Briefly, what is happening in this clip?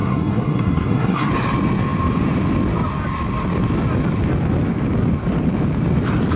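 Antonov An-124 Ruslan's four D-18T turbofan engines running at taxi power: a steady rushing jet noise with a thin, even whine.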